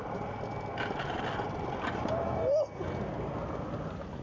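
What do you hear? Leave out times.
Stunt scooter wheels rolling on pavement with a steady rolling noise, broken by sharp clacks and knocks now and then.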